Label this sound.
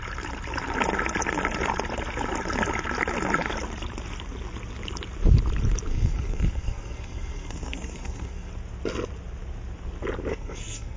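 siphon water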